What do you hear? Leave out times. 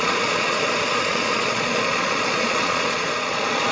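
Microlux 7x16 mini lathe running steadily, its motor and drive giving a whine of several steady tones while a brass disc is turned on an aluminium arbor.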